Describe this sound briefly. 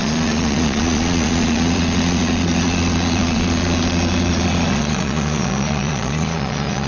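Semi-truck's diesel engine from inside the cab as the driver shifts a manual gearbox.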